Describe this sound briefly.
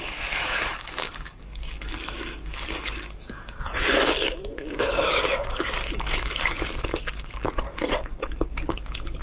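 Close-miked eating: biting into and chewing soft, fatty red-braised pork belly, with wet mouth clicks and smacks.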